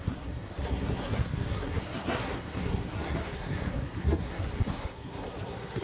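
Wind buffeting the microphone at the bow of a boat on open water, a low, irregular rumble with the wash of water beneath it.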